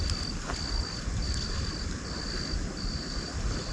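An insect trilling outdoors: short, high, even trills repeating about every three-quarters of a second over a low background rumble.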